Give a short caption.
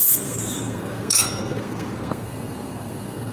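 1.5 kW handheld laser welding head welding thin stainless steel, giving a steady high hiss of gas and sparks over a low machine hum.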